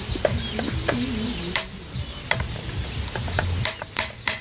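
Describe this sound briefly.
A hammer tapping a steel chisel held against the handle of a metal spoon on a wooden stump, notching saw teeth.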